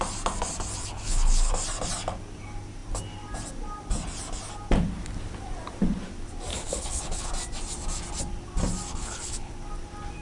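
Marker pen squeaking and rubbing across a whiteboard in runs of writing strokes, with pauses between words and a few light knocks.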